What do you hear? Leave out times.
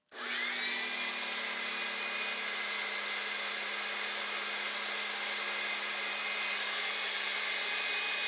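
The 10,000 psi hydraulic power unit of an OTC 100-ton gear puller running steadily, driving the puller's ram out.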